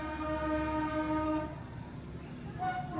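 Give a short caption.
Diesel locomotive of a freight train sounding its horn in long steady blasts as it approaches.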